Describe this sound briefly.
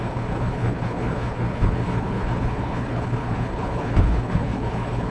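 Steady low fan hum.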